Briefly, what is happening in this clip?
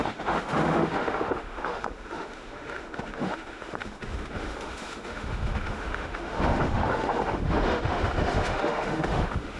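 Mountain bike riding down a loose, rocky trail: tyres rolling over stones and gravel, with frequent clicks and rattles from the bike over the bumps, and wind on the microphone.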